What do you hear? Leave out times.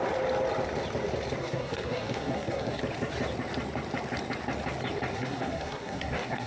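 Dry bush burning, with dense, continuous crackling.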